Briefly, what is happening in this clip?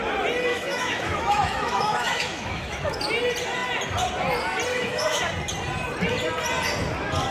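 Basketball dribbled on a hardwood gym floor under steady crowd chatter in an echoing gymnasium.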